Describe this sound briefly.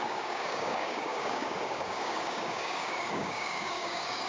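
Freightliner Class 66 diesel locomotive passing at speed with a long train of coal hopper wagons: a loud steady rush of wheels on rail, with occasional knocks over rail joints and a thin wheel squeal.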